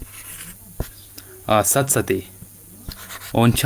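A voice speaking two short bursts of words, with faint scratching of a stylus writing on a tablet screen in the gaps and a single sharp tap about a second in.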